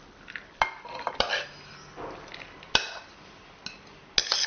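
Shredded carrot being tipped from a bowl into a pressure cooker: a soft rustle of falling shreds, broken by about five sharp knocks of bowl or spoon on the pot.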